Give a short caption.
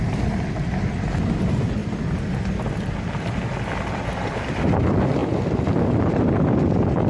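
A car driving on a dirt road, heard from inside the cabin: a steady low rumble of engine and tyres.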